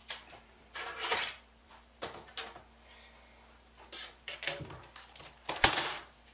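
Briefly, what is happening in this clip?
Irregular clicks, taps and rustles of laptop screen parts being handled by hand.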